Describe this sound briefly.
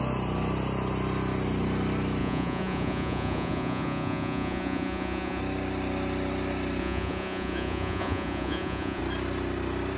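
Engine driving a hydraulic log loader, running steadily while the grapple lifts and swings logs, its pitch dipping and recovering briefly a couple of times as the hydraulics take the load.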